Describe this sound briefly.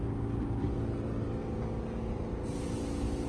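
A stopped New York City Subway Q train humming steadily at the platform, its equipment giving several steady low tones.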